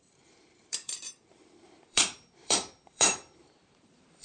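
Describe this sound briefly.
Hand hammer striking a center punch into a hot iron bar on the anvil.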